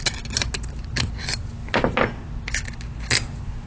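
Small metal clicks and clinks as a paintball marker's ram assembly is worked out of the gun body by hand. A scatter of light ticks runs through, with a couple of sharper clicks about two seconds in and another a little later.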